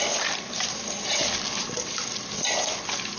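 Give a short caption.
Hands mixing seasoned raw oxtails in a stainless steel bowl: wet squishing of the meat, with irregular knocks and scrapes against the metal bowl.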